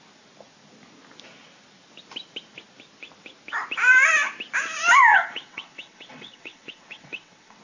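European goldfinch held in the hand, calling: a quick run of short high chirps, about five a second, broken about halfway by two louder, harsh twittering calls.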